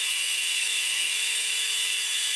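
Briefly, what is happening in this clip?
Warco Super Mini Lathe with a brushless motor running, spinning metal stock in its three-jaw chuck during a turning cut.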